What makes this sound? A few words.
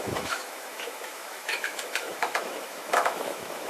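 salt container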